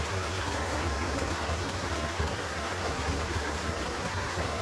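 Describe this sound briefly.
Creek water rushing over rocks, a steady, even rush.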